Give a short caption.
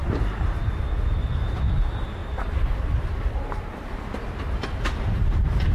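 City street ambience.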